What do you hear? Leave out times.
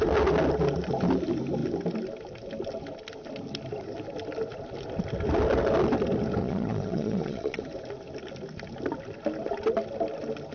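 Scuba diver's exhaled breath bursting out through a regulator as bubbles, heard from underwater.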